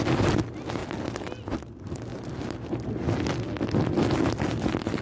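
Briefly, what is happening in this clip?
Irregular rustling and crackling with many scattered clicks.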